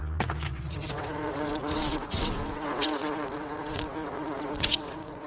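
A fly buzzing close by, its pitch wavering up and down as it circles, with a few sharp clicks.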